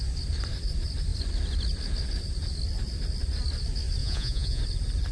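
Insects trilling steadily at a high pitch over a faint low rumble.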